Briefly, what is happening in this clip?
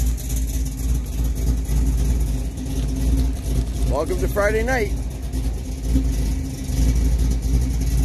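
Drag cars' engines running with a deep, steady low rumble in the staging lanes.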